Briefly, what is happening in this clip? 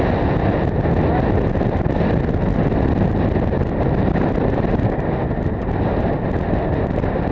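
Steady wind rush on the microphone of a camera riding along on a road bike, with the rolling noise of the bike underneath.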